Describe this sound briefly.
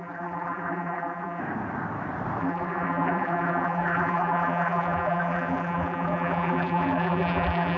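Jet engines of an Airbus A330 airliner on final approach with gear down, passing low overhead.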